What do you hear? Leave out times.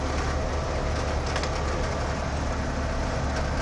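Cab noise of a semi truck cruising at highway speed: a deep, steady diesel engine drone under road and tyre noise, with small rattles in the cab.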